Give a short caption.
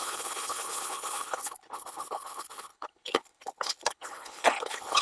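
Kitchen tap water pouring onto dry soybeans in a stainless steel colander as hands stir and rub them to wash them, with a few sharp clicks of beans and metal. The sound breaks off briefly a few times.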